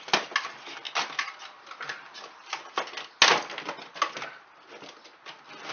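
Plastic parts of an old Polaroid instant camera clicking and knocking as they are pried and pulled apart by hand, with one louder click about three and a half seconds in.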